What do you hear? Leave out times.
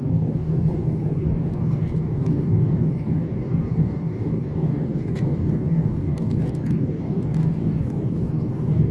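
Steady low rumble of a jet airliner's cabin in flight, heard from a passenger seat, with a few faint clicks.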